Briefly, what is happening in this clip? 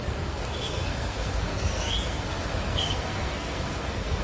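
Steady low rush of wind on the microphone and moving water around a small boat.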